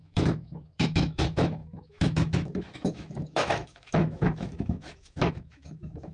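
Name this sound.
hammer and chisel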